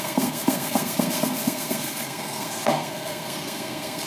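A rubber eraser rubbed hard back and forth on a tabletop, about eight quick scrubbing strokes at roughly four a second, then a single sharp tap a second later.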